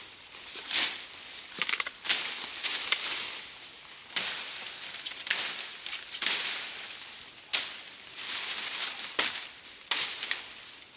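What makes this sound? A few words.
impacts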